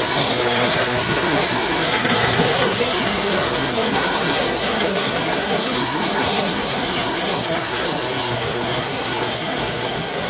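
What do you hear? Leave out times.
Horizontal metal-cutting bandsaw running, its electric motor humming steadily while the blade cuts through a round metal tube.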